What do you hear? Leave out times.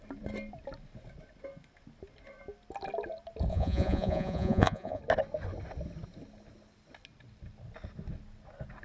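Heard underwater.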